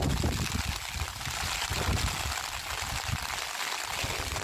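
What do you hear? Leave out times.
Steady rain hiss with gusts of wind buffeting the microphone.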